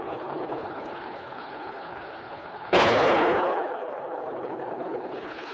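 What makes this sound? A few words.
boom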